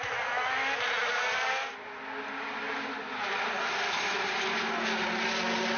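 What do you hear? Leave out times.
Hyundai i20 Coupe WRC rally cars' turbocharged four-cylinder engines at high revs, passing close by, the pitch climbing as they accelerate.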